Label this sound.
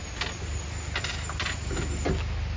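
equipment handling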